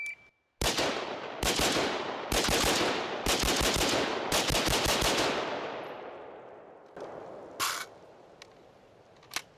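A shot timer beeps once, then a 5.56 short-barreled rifle fires a quick run of shots in growing strings (one, two, three, four, five rounds: fifteen in all) over about four and a half seconds, the reports echoing and fading after the last shot.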